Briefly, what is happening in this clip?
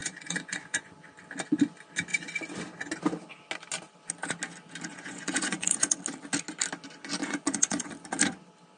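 Rusty sheet-metal kerosene hurricane lantern being handled and taken apart by hand: irregular clinks, rattles and scrapes of loose metal parts.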